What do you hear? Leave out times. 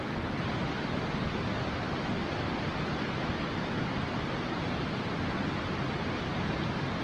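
Steady rush of water from a nearby waterfall, an even hiss with no breaks.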